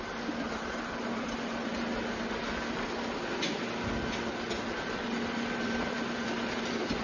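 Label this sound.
forging press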